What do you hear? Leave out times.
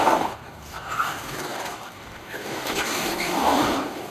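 Traxxas Stampede RC monster truck driving on concrete.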